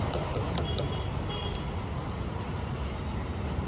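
Steady low rumble of road traffic, with four light, sharp clicks in the first second as the shell of a boiled duck egg is tapped and cracked open.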